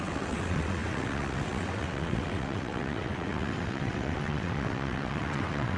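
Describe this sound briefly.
Freight train cars rolling across a rail bridge, a steady rumble mixed with road traffic. The sound drops briefly.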